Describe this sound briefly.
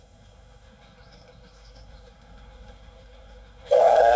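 15-inch gauge steam locomotive whistles, sounded in steady, level-pitched blasts: two long blasts separated by a short pip.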